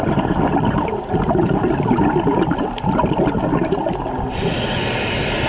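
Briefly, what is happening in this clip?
Scuba diver breathing underwater through a regulator.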